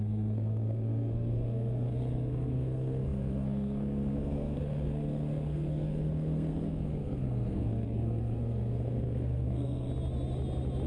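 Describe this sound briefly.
Race car engine heard from inside the cabin, running loud and hard under way.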